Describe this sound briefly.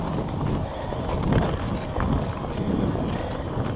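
Wind buffeting the camera microphone and tyre rumble from an electric mountain bike riding fast over a dirt forest trail, with scattered knocks and rattles from the bike over bumps.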